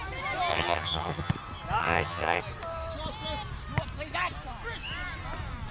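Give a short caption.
Shouts and calls from players and spectators across a soccer field, too far off to make out as words, with a few sharp knocks.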